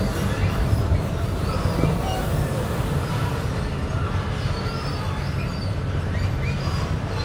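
Steady city rumble with a low hum, and short high squeals that come and go throughout, in the manner of rail wheels squealing.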